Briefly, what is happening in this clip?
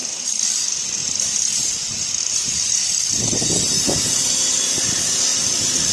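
Pressure washer spraying foam onto a car: a steady hiss of spray with the pump motor humming underneath.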